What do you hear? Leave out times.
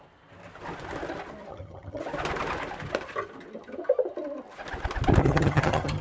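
English tippler pigeons cooing in a small wooden loft, with bursts of wing clatter as birds flap about on the perches.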